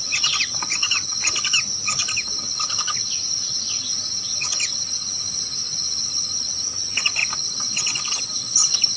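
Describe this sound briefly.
Steady high trilling of crickets.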